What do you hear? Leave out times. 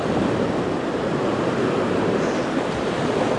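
Small Black Sea waves washing up and draining back over a flat sandy beach: a steady surf hiss that swells and eases gently.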